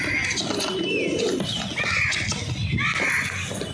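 Domestic pigeons cooing, with a few sharp clicks of scissors clipping a pigeon's wing feathers.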